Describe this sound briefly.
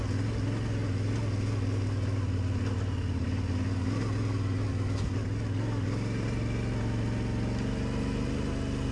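Yamaha Ténéré 700's parallel-twin engine running steadily as the motorcycle rides a dirt trail.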